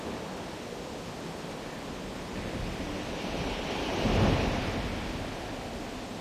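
Steady rushing noise with a deep rumble that swells about halfway through and then eases.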